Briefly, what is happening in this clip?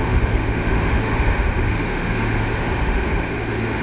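Jet boat's three Cummins marine diesels, each driving a Hamilton jet pump, running steadily under way, heard on board with wind buffeting the microphone.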